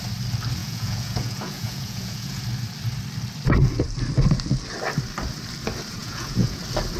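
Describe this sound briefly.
Chopped red onion sizzling in hot oil in a frying pan as it is tipped in and stirred with a wooden spatula: a steady frying hiss with the spatula scraping and clicking against the pan.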